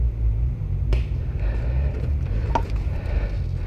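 Two sharp snaps from an airsoft pistol being fired, about a second and a half apart, the second louder, over a steady low rumble.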